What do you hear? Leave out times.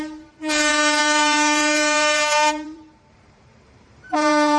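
Indian Railways locomotive's horn honking in a long series of blasts at one steady pitch.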